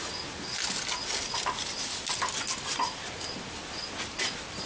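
Scattered clicks and knocks of a tensioned tie-down strap being released and its hooks pulled off the engine. A cricket chirps steadily behind it, a short high chirp about twice a second.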